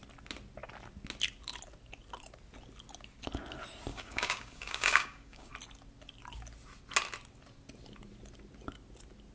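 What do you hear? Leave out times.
Close-up chewing of gum: irregular wet clicks, smacks and crunchy bites. Mixed in are fingernails tapping and clicking on a plastic gum bottle and its flip lid.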